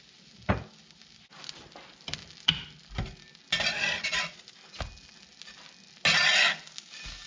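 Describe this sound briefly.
Grilled cheese sandwiches sizzling faintly on a cast iron griddle, with scattered knocks and clatter of utensils.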